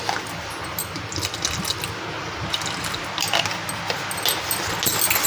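Water poured into a steel bowl of gram-flour batter, a faint trickle, followed by a few sharp clicks in the second half.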